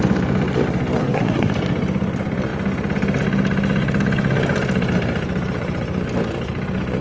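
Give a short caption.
Petrol lawn mower engine running steadily while the unmanned mower drives away across the grass, its sound slowly growing fainter.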